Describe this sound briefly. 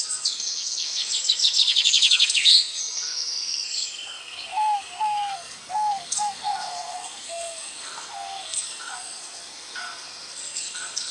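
Several birds calling and chirping: repeated high twittering trills and chirps.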